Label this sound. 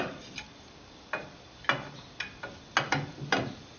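hand tools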